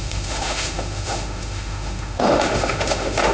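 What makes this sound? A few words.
toy knock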